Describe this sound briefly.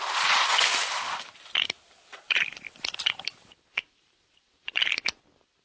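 Plastic Lego bricks clicking and clattering in quick irregular clacks as pieces are handled and snapped together.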